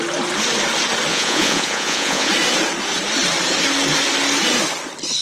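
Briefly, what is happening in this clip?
RC jet boat's electric motor driving its jet pump out of the water, blasting a stream of water: a loud spray hiss with a wavering motor whine, during a test of the pump's pressure and cooling-water flow.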